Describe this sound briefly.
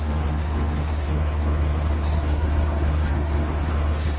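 Steady, high-pitched drone of insects shrilling, over a low steady rumble.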